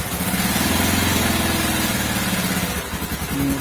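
Mustang Region 200 motorcycle's 200 cc engine running just after starting, idling steadily and sagging slightly about three seconds in. The engine is new and freshly assembled, and is held on light throttle so that it does not stall.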